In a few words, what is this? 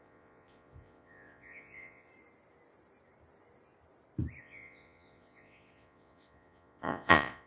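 bird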